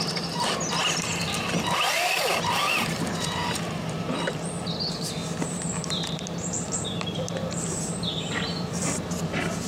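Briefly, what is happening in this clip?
Tamiya Frog RC buggy with a 19-turn Etronix brushed electric motor driving past.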